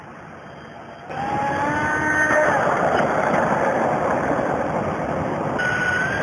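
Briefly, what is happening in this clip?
Electric ducted-fan model jet (EF2K) flying, its whine climbing and falling in pitch with the throttle over a rushing air noise.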